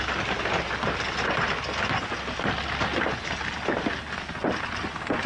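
Horse-drawn wooden cart rolling along a dirt road: irregular hoof clops and knocks from the wooden cart, roughly one or two a second, over a steady rumble of the wheels.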